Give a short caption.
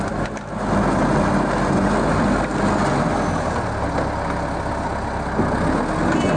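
Engine of a red crawler logging tractor running steadily as the tractor works among felled logs.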